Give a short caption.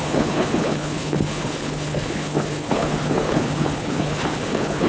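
Steady low hum under a noisy wind-like haze, with scattered rustles and knocks throughout, fitting people pushing through dry, thorny brush.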